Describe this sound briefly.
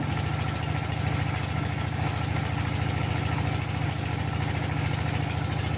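Log band sawmill running, its blade cutting a slab from a large log with a steady loud drone.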